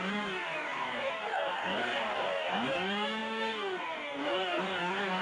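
Chainsaw engine being revved up and down, its pitch swooping: a long rev held about two and a half seconds in, then quick repeated blips of the throttle near the end.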